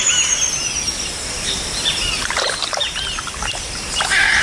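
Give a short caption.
Several birds calling over a steady outdoor background: many short chirps and curved whistles.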